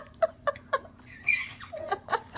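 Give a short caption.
A cat meowing several times, each call bending up and down in pitch, with short sharp sounds in between.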